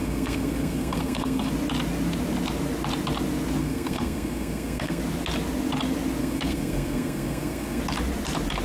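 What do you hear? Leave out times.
Typing.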